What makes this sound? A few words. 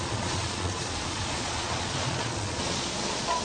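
sizzling food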